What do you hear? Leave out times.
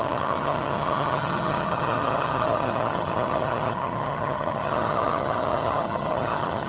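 Sur-Ron X electric dirt bike riding on pavement: a steady motor whine that drifts slightly in pitch with speed, over road and wind noise.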